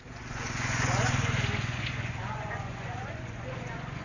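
A small engine idling steadily with a fast, even pulse, under people's voices.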